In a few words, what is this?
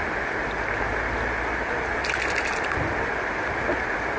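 water lapping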